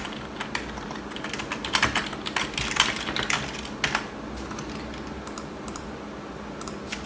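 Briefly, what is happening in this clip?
Computer keyboard being typed on in irregular bursts of key clicks.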